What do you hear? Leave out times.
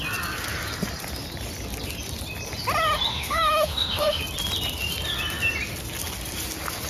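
Puppies yipping.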